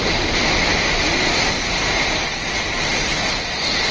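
E7/W7 series Shinkansen passing straight through the station at about 260 km/h, close by: a loud, steady rush of air and wheel-on-rail noise.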